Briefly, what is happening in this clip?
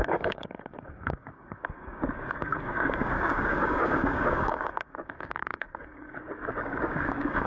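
Sea water splashing and sloshing around a camera held at the surface.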